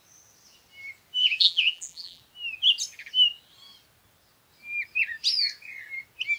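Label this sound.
bird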